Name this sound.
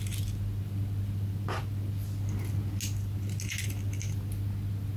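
packaging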